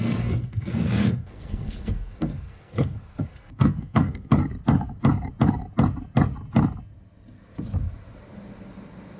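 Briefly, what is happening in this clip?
Hammer driving a chisel into the rotten plywood core of a fibreglass boat transom.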